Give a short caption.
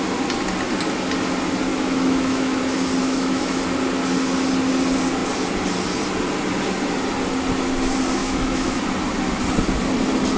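Aerosol spray can of filler primer hissing in on-and-off bursts as it is sprayed onto a steel engine oil pan, over a steady low hum.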